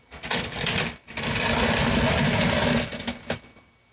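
A wet acrylic-poured canvas being handled and turned on a plastic-covered board: a few light knocks and clicks, then about two seconds of the canvas scraping and rubbing across the plastic.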